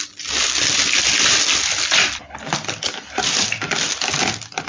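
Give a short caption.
Plastic toy building blocks and parts being handled.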